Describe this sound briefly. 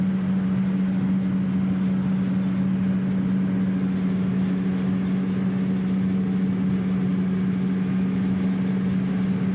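John Deere self-propelled forage harvester chopping maize for silage, its engine and cutterhead running under load in a loud, steady hum that does not change.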